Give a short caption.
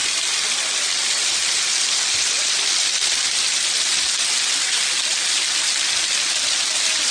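Water falling in drops and thin streams from a mossy rock face of a waterfall and splashing onto wet rock: a steady, even hiss like heavy rain.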